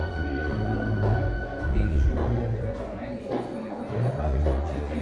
Rijeka, Croatia, Night Of Museums - Night Of Museums 2017 - Drustvo Arhitekata Rka feat. Sekcija Mladih
Night Of Museums 2017 Rijeka
27 January 2017, 19:22